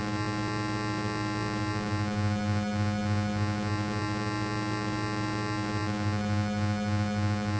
Sound effects > Other mechanisms, engines, machines
IDM Atmosphare11 (G# note )
IDM, Working